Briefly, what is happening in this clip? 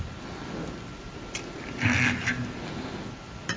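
Metal knife and fork clinking and scraping against a ceramic plate while cutting a soft omelette: a scattering of light clinks.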